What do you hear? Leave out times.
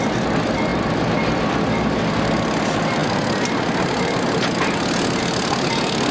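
Diesel engines of end-cab switcher locomotives running steadily as the locomotives roll slowly past, a constant low engine drone over a wide rumble, with a few faint clicks.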